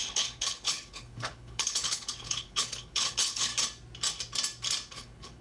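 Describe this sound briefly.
Steel hex nuts being spun down by hand onto the threaded studs of a stainless steel pipe saddle clamp.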